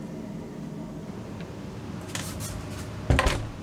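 A wooden yacht cabin door being pulled shut: a few light handle and latch clicks, then a single solid thud about three seconds in, over a steady low hum.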